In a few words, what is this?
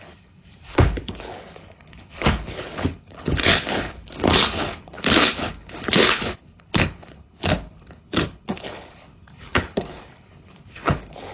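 slime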